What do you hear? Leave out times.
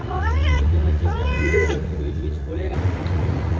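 Domestic cat meowing.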